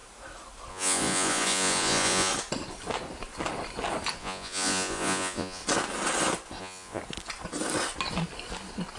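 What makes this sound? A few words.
noodle slurping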